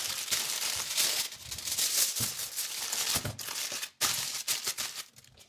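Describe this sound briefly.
Aluminium foil crinkling and crackling as it is folded into a packet and pressed flat by hand.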